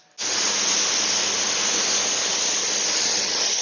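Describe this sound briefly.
Compressed-air gravity-feed spray gun spraying the final coat of clear varnish.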